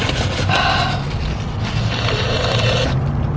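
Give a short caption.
Small eating noises, mouth clicks and short breaths, from someone eating vanilla ice cream from a small cup to cool her mouth after very hot wings.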